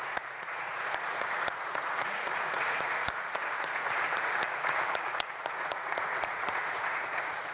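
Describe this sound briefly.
Audience applauding.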